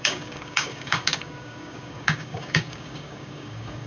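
Sharp plastic clicks, about six in the first three seconds, as the back cover of an OUKITEL C21 smartphone is pressed down along its edges and its clips snap into place.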